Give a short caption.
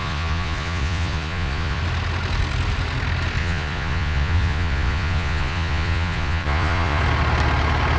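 Vintage David Brown and Massey Ferguson tractor engines running steadily as the tractors pull ploughs.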